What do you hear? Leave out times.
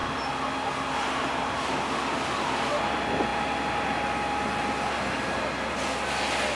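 Steady rushing noise at a building fire, from fire hoses spraying and fire engines running, with voices underneath.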